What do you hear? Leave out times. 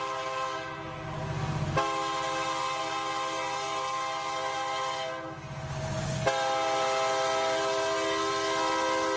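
Multi-chime air horn of a Union Pacific diesel freight locomotive blowing a series of long blasts with short breaks as the train approaches and passes.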